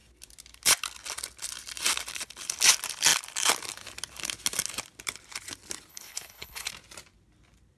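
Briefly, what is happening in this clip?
A foil trading-card pack wrapper being torn open and crinkled, with its cards pulled out.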